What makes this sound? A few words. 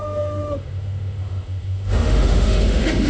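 truck engine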